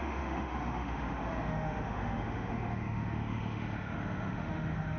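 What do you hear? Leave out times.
Massey Ferguson 385 tractor's four-cylinder diesel engine running under heavy load as it pulls a loaded sugarcane trolley out of soft ground. The deep engine note is steady, with a fainter whine that slowly rises and falls.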